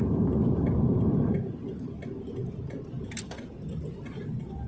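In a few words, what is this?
car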